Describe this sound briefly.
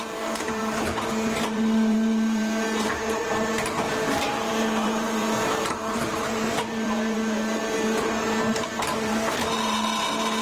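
WEIMA TH900S hydraulic briquetting press running while it compacts shredded car interior trim: a steady hum from its drive, with scattered light clicks and knocks.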